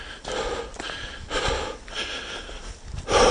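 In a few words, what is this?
breathing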